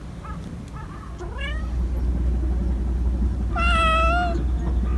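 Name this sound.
cat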